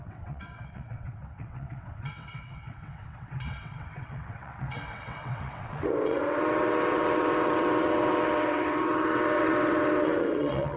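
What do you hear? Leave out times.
Steam locomotive whistle on a double-headed steam train, locomotives 4501 and 630, sounding a chord of several notes.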